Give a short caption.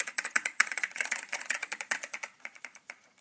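Fast typing on a Dell AT-101W keyboard with black Alps switches: a dense run of sharp key clicks.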